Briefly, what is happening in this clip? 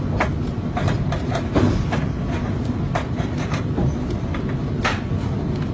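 Forging shop machinery running with a steady low drone, punctuated by irregular sharp metal clanks and knocks as hot workpieces are handled and pressed in the forging dies.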